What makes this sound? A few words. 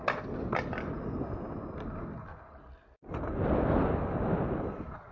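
scooter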